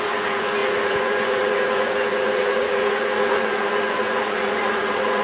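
Electric trolleybus running at a steady speed, heard from inside: a constant electric drive whine of several steady tones over even tyre and road noise.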